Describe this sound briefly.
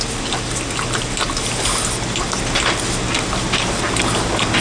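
Boston terrier licking yogurt off a metal spoon: irregular wet licking and smacking clicks.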